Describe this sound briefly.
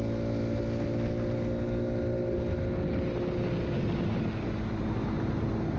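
Polaris Sportsman ATV engine running while riding, its pitch rising and falling as the throttle opens and closes.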